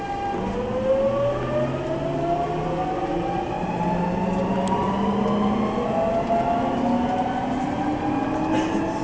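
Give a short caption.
Nankai electric train picking up speed, heard from inside the carriage.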